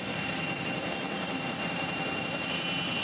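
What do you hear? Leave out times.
A large group of motorcycles running and revving together, engine pitches rising and falling over one another.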